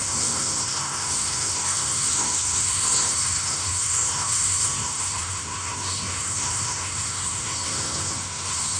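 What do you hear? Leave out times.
Motor-driven wire wheel running with a steady hum, its bristles hissing against small metal rifle parts held to it to strip rust and polish them.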